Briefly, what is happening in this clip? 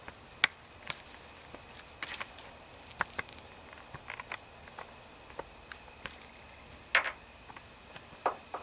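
Night insects chirping steadily in high, pulsing tones, with scattered light clicks and knocks of handling close by.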